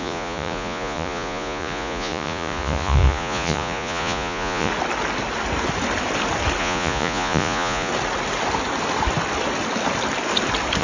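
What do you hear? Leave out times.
Shallow creek running steadily over gravel, a constant rushing hiss. A few brief low thumps break in.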